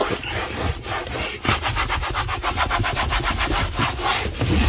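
Microfiber towel scrubbing a leather car seat by hand, working cleaner into drink spots. It settles into fast, even back-and-forth strokes about one and a half seconds in.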